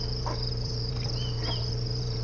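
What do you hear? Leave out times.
Steady outdoor chorus of insects: a fast, pulsing high trill that runs on without a break, with short high chirps scattered through it, over a low steady hum.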